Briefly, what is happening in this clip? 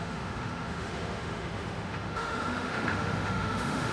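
Marion 8200 electric walking dragline excavator running: a steady heavy machinery din with a constant high whine from its electric drives and cable hoists.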